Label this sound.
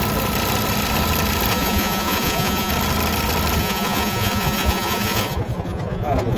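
sewing machine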